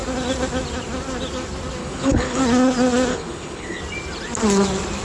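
Honeybees buzzing around an open hive, a steady wavering hum, with one sharp knock about two seconds in and a short click near the end.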